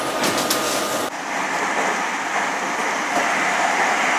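Passenger train running on its rails, heard from inside the carriage: steady running noise with a few sharp clicks, changing abruptly about a second in to an even, steady hiss and rumble.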